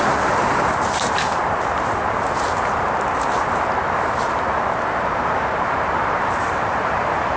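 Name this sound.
ambience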